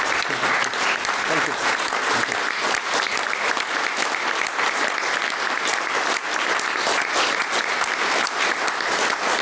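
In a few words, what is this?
applause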